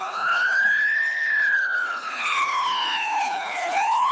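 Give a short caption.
Fire apparatus sirens wailing.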